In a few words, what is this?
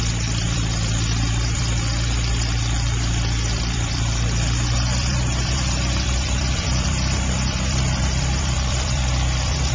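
tractor engine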